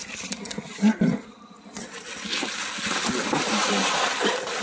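Spruce boughs brushing and snow crunching underfoot as someone pushes through a snowy thicket: a few scattered knocks and scuffs, then a steady rustling from about halfway through.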